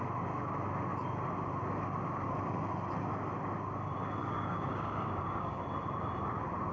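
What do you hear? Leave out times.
Bajaj Avenger motorcycle's single-cylinder engine running steadily while riding, with wind and road noise.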